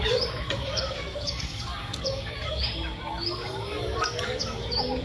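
Short high bird chirps repeating about twice a second, with a low, drawn-out call rising slowly in pitch from about halfway through.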